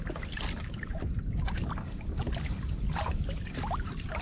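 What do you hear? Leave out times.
Wind on the microphone and water around a fishing kayak, a steady low rumble.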